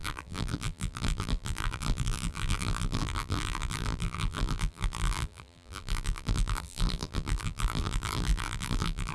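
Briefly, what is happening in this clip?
Continuous fast typing on a stock, unmodded GAS67 mechanical keyboard kit fitted with Akko Starfish switches and Terra PBT dye-sub keycaps.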